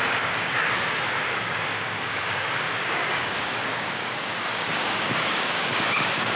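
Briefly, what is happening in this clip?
Chow chow whimpering.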